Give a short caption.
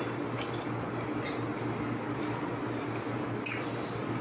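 Fork and spoon clinking a few times against ceramic plates while a person chews food, over a steady low hum.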